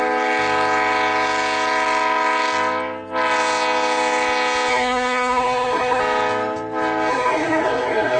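EMD GP10 diesel locomotive's air horn sounding long blasts of several notes at once, broken briefly twice, with the locomotive's diesel engine running underneath as it passes close by hauling tank cars.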